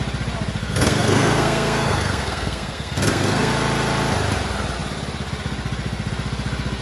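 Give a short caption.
Single-cylinder Briggs & Stratton 21 hp engine of a John Deere LA125 riding mower running, its pitch dipping and picking up again several times as the mower is driven, with a few sharp clicks. It runs on a newly replaced head gasket.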